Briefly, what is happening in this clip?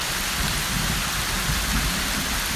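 Steady rain falling during a thunderstorm.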